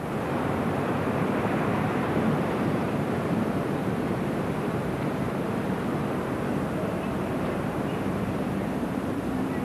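Steady rushing city ambience, like distant traffic and wind over a city at night, fading in quickly about a third of half a second in and holding level throughout.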